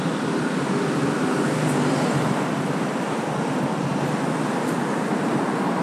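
Steady city street traffic noise: an even rushing hiss with a low hum.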